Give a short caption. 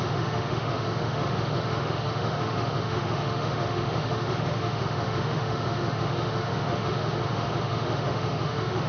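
Diesel locomotive engine idling steadily with a low, even hum while the train stands at the platform.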